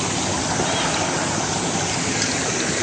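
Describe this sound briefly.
Shallow, clear river water flowing over stones and pebbles, making a steady, even rushing.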